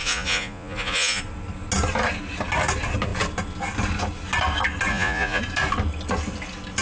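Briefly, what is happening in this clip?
A plastic slotted spatula stirring a thin soy sauce mixture in a stainless steel pot, scraping and clicking irregularly against the pot's sides and bottom.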